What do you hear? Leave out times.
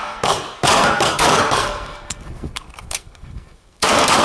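HK USP pistol firing a long run of shots on a USPSA stage, in quick pairs and rapid strings with brief pauses between strings.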